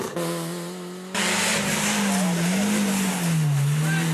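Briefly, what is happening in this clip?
Rally cars at full throttle on a gravel stage, their engine note climbing and dropping sharply with gear changes and braking.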